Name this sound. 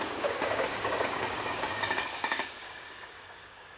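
freight train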